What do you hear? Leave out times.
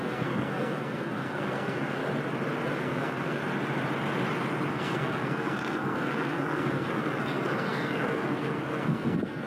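Steady city road traffic noise, a continuous rumble of passing cars.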